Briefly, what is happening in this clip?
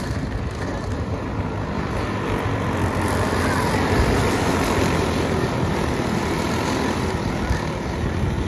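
Engines of a pack of racing go-karts running hard around a dirt oval, the sound swelling and fading as the field circles.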